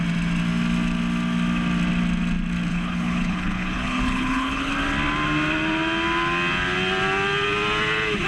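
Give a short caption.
Yamaha R6 (5EB) 600cc inline-four sportbike engine at track speed.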